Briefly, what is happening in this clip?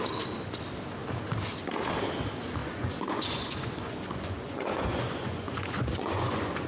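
Tennis rally.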